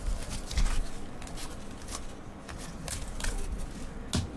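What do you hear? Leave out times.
A stack of trading cards being handled and slid through the fingers, a soft rustle with a few sharp clicks.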